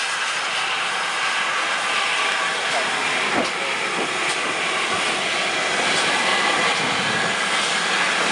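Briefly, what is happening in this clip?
A passenger train running slowly past close by, hauled by GWR Hall class 4-6-0 steam locomotive No. 4953: steady steam hiss with irregular wheel clicks over the rail joints.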